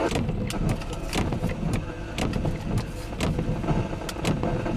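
Thunderstorm rain, with irregular sharp taps of drops striking close by, a few a second, over a steady low rumble.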